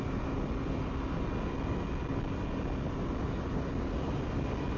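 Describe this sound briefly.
Yamaha Fascino scooter on the move: steady, loud rushing noise over the even drone of its engine.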